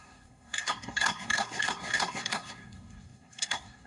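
Hand ratchet clicking in a steady series, about three clicks a second, with a pause of about a second before it starts again near the end, as it works a bolt on the UTV's clutch.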